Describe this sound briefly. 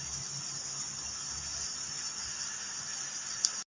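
Lala clams cooking in a wok over a gas flame, a steady sizzling hiss.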